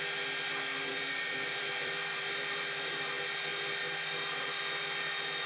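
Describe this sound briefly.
Metal lathe running under power while a WNMG carbide insert turns down a 4140 steel bar, a steady machine whine of several tones mixed with the noise of the cut.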